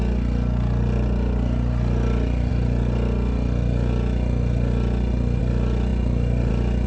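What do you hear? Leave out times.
Scroll saw with a 360-degree blade running steadily while cutting a wooden duck-call piece held in a jig. It is a constant, loud machine hum and buzz that starts abruptly.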